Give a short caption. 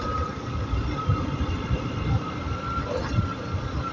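Motorcycle running at a steady cruise of about 35 km/h, heard from the rider's seat, with uneven low wind rumble on the microphone and a faint steady whine above it.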